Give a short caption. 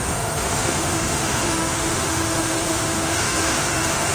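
Steady factory machinery noise.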